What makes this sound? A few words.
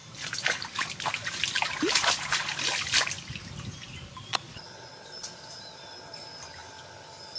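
water splashing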